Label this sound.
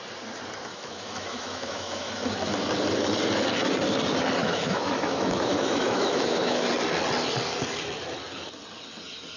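model train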